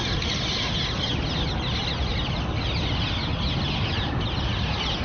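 A flock of birds chattering and calling at once: a dense, unbroken run of short, high chirps, over a low rumble.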